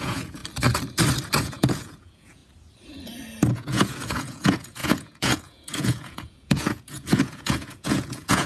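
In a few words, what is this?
frost scraping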